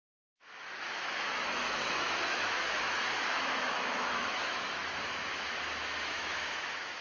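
Traffic noise on a city street: a steady wash of tyre and engine noise with a low rumble, cutting in suddenly about half a second in.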